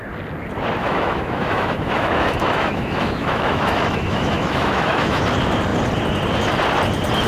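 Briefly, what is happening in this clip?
Mountain bike descending a forest trail at speed over dirt and gravel: constant tyre rumble and rattling knocks from the bike over rough ground, with wind on the microphone.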